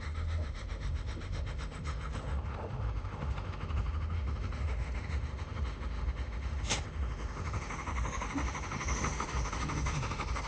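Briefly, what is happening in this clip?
Yellow Labrador retrievers panting rapidly in long runs, easing off briefly now and then.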